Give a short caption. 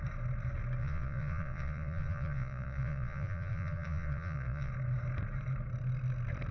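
Steady low rumble of a Focus Black Forest mountain bike's tyres rolling over a gravel track, mixed with wind noise on the camera's microphone.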